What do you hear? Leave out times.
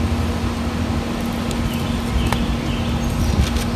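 Wood fire burning in a tin-can hobo stove under a pot of water coming up to the boil: a steady hiss and low rumble with scattered faint crackles.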